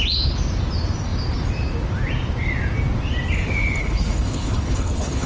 singing birds, old man with trolley
the city, the country & me: may 7, 2011